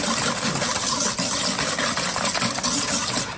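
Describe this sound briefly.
Wire balloon whisk beating chocolate, butter, sugar and egg batter in a stainless steel mixing bowl.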